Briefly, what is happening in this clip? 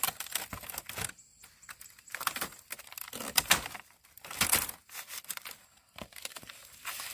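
Bamboo and wood being worked by hand: irregular tearing, cracking and scraping.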